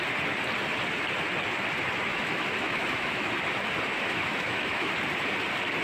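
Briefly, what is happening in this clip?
Rain falling steadily onto flooded, muddy ground: an even hiss of drops splashing into standing water.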